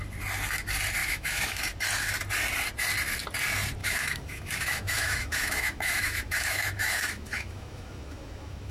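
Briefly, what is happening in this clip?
Hand-held herb grinder being twisted to grind dried cannabis, with faint crunching clicks.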